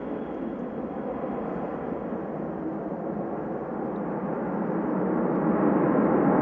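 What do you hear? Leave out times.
Ilyushin Il-76TD-90VD's four PS-90A-76 turbofans roaring in reverse thrust during the landing rollout.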